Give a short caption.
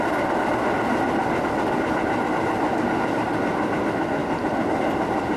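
Electric commuter train running along the track, heard from inside the front of the car: a steady rumble of wheels on rail with a constant hum over it.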